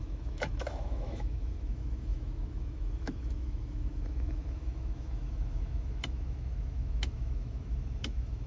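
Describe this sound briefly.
Steady low hum inside a car cabin.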